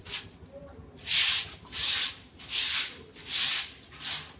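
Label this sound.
broom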